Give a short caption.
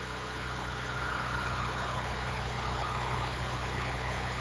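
Portable gasoline generator running at a steady speed while carrying the house's load of furnace, freezers and fridge during a power outage.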